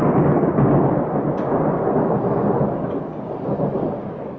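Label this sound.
thunder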